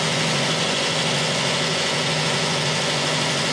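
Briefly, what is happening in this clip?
Motorboat engine running steadily while the boat is under way: an even low drone, with a rush of wind and water over it.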